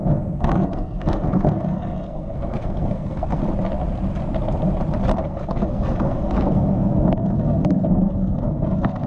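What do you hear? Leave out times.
Bicycle rolling on a hardpack gravel trail: a steady low rumble from the tyres with frequent small clicks and rattles.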